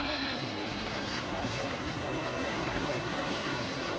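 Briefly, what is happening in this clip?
Boeing 777-300ER's twin GE90 turbofans on arrival.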